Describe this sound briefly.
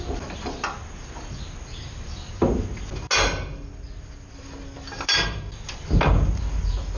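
Irregular sharp metal clanks and knocks from the latches and levers of a Pöttinger self-loading wagon's knife bank being worked by hand. The knife rack is being released so the blades can come out for sharpening.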